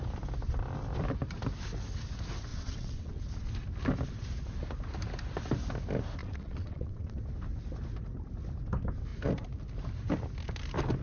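Steady low rumble of wind on the microphone, with a series of irregular knocks and clicks from the parts of a folding canopy frame being fitted on an inflatable boat. The sharpest knock comes about five and a half seconds in.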